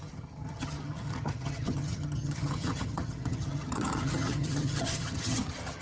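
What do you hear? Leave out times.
Cardboard box and its packing being handled: rubbing and scraping as hands reach in and work at the parts inside.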